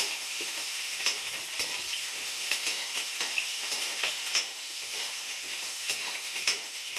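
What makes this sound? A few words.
frying food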